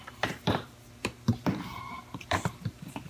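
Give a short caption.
Handling noise from a soldering station's controller box and its cords: a dozen or so irregular clicks and light knocks as the box is picked up, turned over and set down and the cables are moved about.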